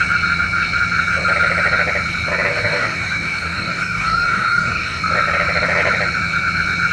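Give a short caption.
Frogs croaking.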